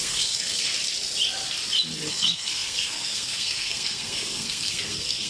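Heavy rain falling steadily, with a series of short, high chirps repeating every half second or so from a small animal.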